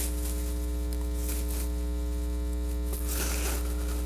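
Steady electrical mains hum, a constant low buzz with a stack of even overtones, from the sound or recording system.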